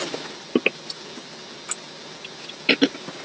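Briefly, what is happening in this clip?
Small plastic clicks, taps and rustles from gloved hands handling the bottle and cap of an Eezibleed clutch-bleeding kit and a plastic brake fluid container.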